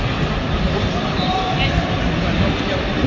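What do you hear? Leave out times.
City street ambience: a steady low rumble of road traffic with faint voices in the background.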